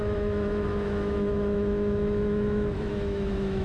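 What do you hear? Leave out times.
Kawasaki Ninja ZX-25R's 249 cc inline-four engine heard from the rider's seat.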